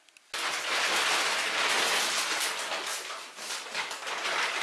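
Dense rustling and crackling that starts suddenly about half a second in: a mattress being handled and laid onto a bed.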